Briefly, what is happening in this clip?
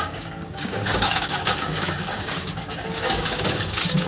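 Empty drink cans and plastic bottles clattering as they are fed one after another into a reverse vending machine for bottle returns, with repeated knocks and rattles as the machine takes each container in.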